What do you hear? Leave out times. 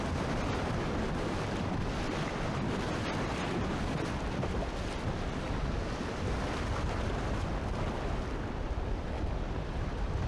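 Rushing whitewater of a fast, shallow glacial river around a canoe, with heavy wind rumble on the camera's microphone.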